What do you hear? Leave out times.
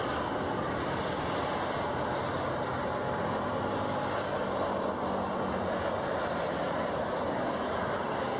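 Airbus A350 airliner's Rolls-Royce Trent XWB jet engines running as it rolls along the runway: a loud, steady noise that holds evenly throughout.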